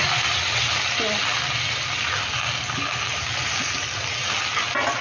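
Whole spices sizzling in melted butter in a kadai, a steady frying hiss, with a few sharp clicks of a steel spoon against the pan near the start and the end.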